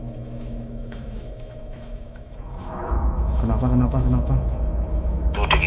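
Night insects chirring steadily at a high pitch. From about halfway a low, muffled voice-like sound that was heard as a moan rises under them. Near the end a handheld two-way radio crackles in loudly with a voice.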